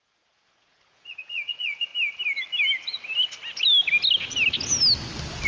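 Wild songbirds singing, starting about a second in: a quick run of repeated down-slurred whistled notes, then varied chirps and whistles rising and falling in pitch.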